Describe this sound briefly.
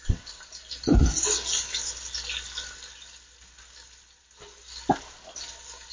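Chopped onion frying in hot oil in a cooking pot.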